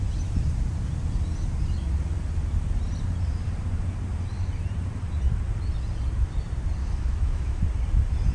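Wind rumbling on the microphone, with faint bird chirps here and there that come more often near the end.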